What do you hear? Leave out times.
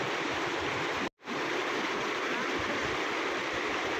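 Mountain stream and small waterfall cascading over boulders.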